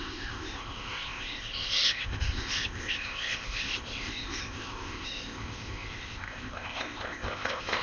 East Riding of Yorkshire, UK - Guillemots ... mostly ...
Guillemots ... mostly ... guillemots calling on the ledges of RSPB Bempton Cliffs ... bird calls from gannet ... kittiwake ... razorbill ... lavalier mics on a T bar fastened to a fishing landing net pole ... some windblast and background noise ...
Bridlington, UK, 24 May 2017, 05:40